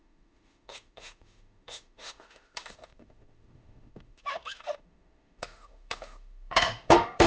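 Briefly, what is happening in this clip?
Knife chopping fruit into small dice on a wooden cutting board, with clinks of metal bowls and utensils.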